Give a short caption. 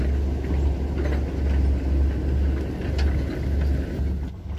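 SANY excavator diesel engines running under load with their hydraulics working, and scattered knocks and cracks from buckets working through mud and broken wood. This is the recovery of a SANY SY135F that has sunk into a ditch.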